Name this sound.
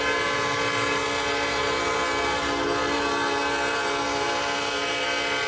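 train horn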